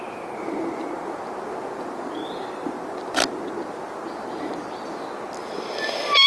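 A short, loud, high-pitched squeak near the end, sliding up then down, an attention noise to make a dog look toward the camera. Earlier, a single sharp click about three seconds in, over a quiet woodland background with a faint bird chirp at the start.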